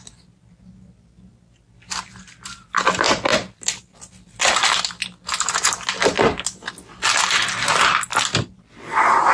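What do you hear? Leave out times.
Packaging and small parts being handled and opened by hand.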